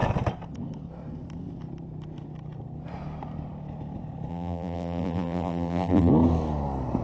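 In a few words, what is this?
motorcycle engine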